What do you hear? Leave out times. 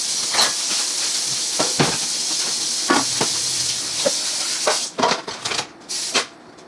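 Kitchen tap running into a stainless steel sink while dishes, glasses and cutlery clink as they are rinsed and handled.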